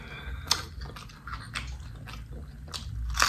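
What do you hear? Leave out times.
Close-miked eating sounds: a person chewing a taco lettuce wrap, with irregular wet mouth clicks and smacks as fingers are licked and sucked clean.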